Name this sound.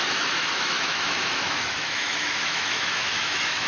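steam locomotive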